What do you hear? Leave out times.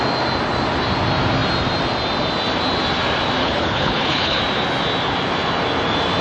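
Boeing 747-400F freighter's four jet engines running at taxi power.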